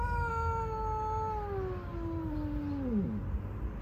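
A cat's long threatening yowl at another cat, one drawn-out call that rises briefly, then slides slowly down in pitch and breaks off after about three seconds: the sound of an angry cat warning off a rival.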